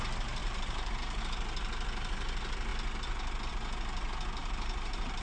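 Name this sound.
truck engine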